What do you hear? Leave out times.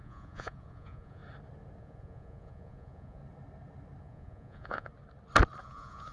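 Fishing boat's engine running with a steady low hum, with a few sharp knocks and clicks.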